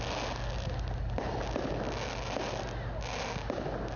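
Fireworks going off: a continuous crackle with sharper cracks scattered through it, over a steady low rumble.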